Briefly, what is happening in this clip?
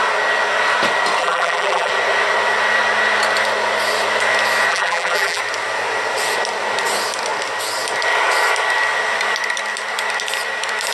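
Leaf blower running steadily with a constant hum.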